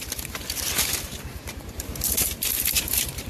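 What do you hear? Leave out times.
Dry twigs and dead leaves being handled and dragged.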